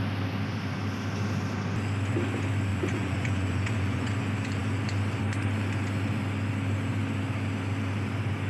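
Machinery running nearby with a steady low hum and a constant rushing noise.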